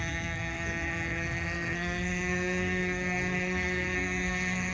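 Nitro RC boat's small glow-fuel two-stroke engine running at speed, a steady high-pitched engine whine that rises a little in pitch about two seconds in.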